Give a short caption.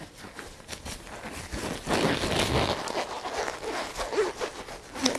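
Disposable gloves being pulled on, a crinkly rustle of thin glove material with scattered sharp clicks.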